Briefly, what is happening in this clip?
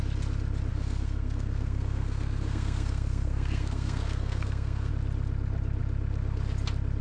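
An engine idling steadily, with a few light knocks and scrapes over it.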